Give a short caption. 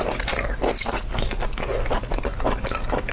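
Close-miked mouth sounds of chewing raw clam sashimi: a dense run of wet clicks and smacks.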